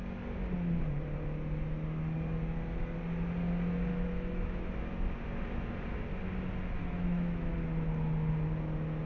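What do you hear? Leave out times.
Stock Mazda MX-5's 1.8-litre four-cylinder engine running at speed, heard from inside the cabin over tyre and wind noise.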